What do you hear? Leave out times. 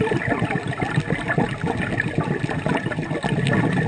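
Scuba diver breathing through a regulator underwater: a short hissing inhale.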